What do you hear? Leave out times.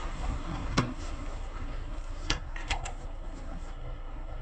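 Fire tanker's engine running with a steady low hum, while a few sharp metallic clinks and knocks come from someone climbing the metal rear ladder onto the tread-plate roof.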